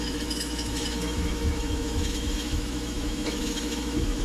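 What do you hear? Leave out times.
Harman pellet stove running its blower motors, a steady mechanical hum and rattle as the stove is called to start up.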